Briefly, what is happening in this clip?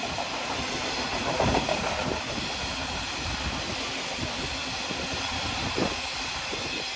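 Freight train of steel coil wagons rolling past.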